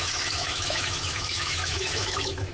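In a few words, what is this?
water tap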